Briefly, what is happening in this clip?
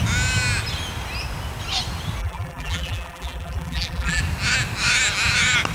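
Birds calling repeatedly in short, rising-and-falling calls, with wind rumbling on the microphone in gusts.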